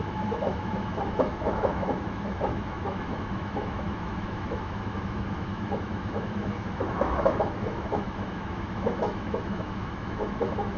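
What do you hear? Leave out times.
Hankyu 9300 series electric train running at speed, heard from inside the car.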